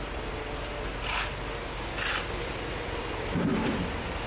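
Street traffic: vehicle engines running steadily, with a few short hisses. A louder low engine rumble starts near the end.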